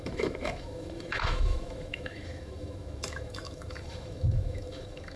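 Cold water poured from a plastic bottle into a glass. A sharp click comes about a second in, and a dull thump near the end.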